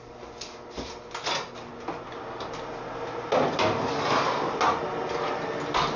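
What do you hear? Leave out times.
Knocks and clicks of things being handled in a kitchen.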